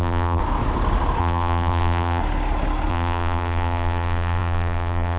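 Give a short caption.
City bus engine running as the bus pulls slowly past close by and drives off, with a steady low engine noise.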